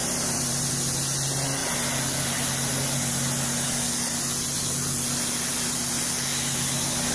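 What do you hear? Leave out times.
Pressure washer running steadily: the high-pressure water jet hisses against vinyl siding over the even drone of the machine's motor and pump.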